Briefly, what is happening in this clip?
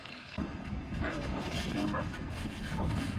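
Glazed clay roof tiles knocking and clinking against each other as they are handled and set in place.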